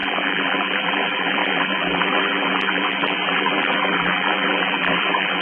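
Steady electrical hum over an even hiss, unchanging throughout, with no other sound.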